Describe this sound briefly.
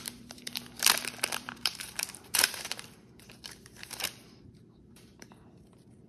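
Foil trading-card booster pack being torn open.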